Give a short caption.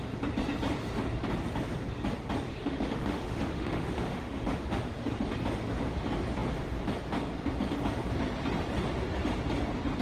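Electric commuter train running along a track in a station, its wheels clicking over the rail joints.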